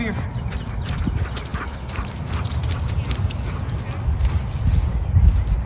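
A short call right at the start, then a dog running across grass and dry leaves: quick, irregular footfalls and leaf crunches, over a low wind rumble.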